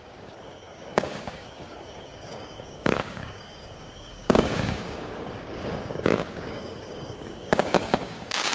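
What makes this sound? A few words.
fireworks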